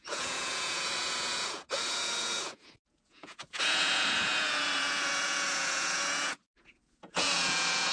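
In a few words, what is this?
drill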